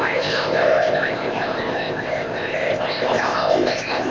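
Speech: men's voices talking, several at once.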